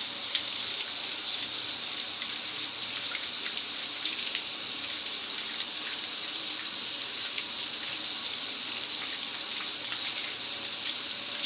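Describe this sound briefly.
Garden hose spray nozzle sending a steady jet of water onto the lid of a gas grill: a continuous, even hiss of spray and splashing with no break.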